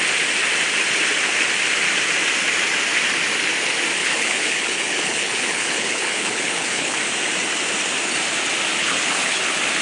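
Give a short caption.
Waterfall cascading over rock ledges into a pool: a steady rush of falling water.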